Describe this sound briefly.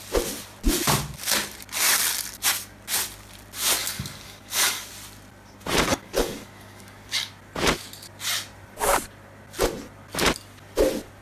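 Plastic bubble-wrap packaging rustling and crinkling as it is handled.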